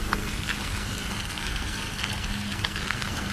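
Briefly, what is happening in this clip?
Pond fountain jet falling back onto the water: a steady splashing hiss, over a steady low hum.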